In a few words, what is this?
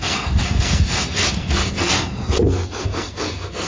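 scrub brush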